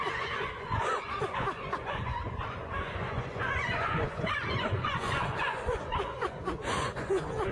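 People laughing and snickering in short bursts.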